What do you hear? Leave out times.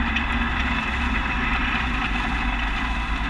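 Engine of a small ride-on off-road vehicle running steadily at an even speed as it drives along grassy field tracks, picked up by a camera mounted on the vehicle.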